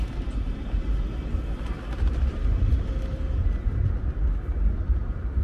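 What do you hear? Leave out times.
City traffic noise: a steady low rumble of passing vehicles.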